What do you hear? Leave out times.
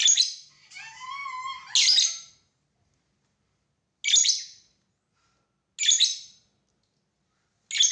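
Lovebird calling to a rival.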